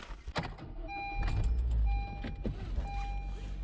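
A Honda Fit's four-cylinder engine starting about a second in and then idling, with a dashboard warning chime beeping about once a second over it. A few clicks and knocks come from moving about in the seat before it starts.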